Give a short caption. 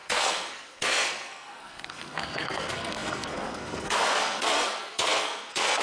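Handgun shots fired in a practical shooting stage, each with a short echoing tail.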